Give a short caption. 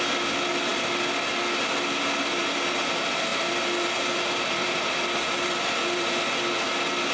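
Vutek UV-curable flatbed printer running while it prints onto rigid board: a steady mechanical whir with a constant hum that does not change.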